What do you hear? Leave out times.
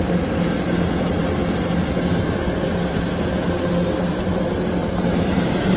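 Kubota DC-105X rice combine harvester running steadily as it cuts.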